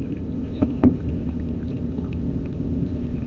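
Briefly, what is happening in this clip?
Steady hum of an aquarium's filter pump and moving water, heard underwater through the camera's housing.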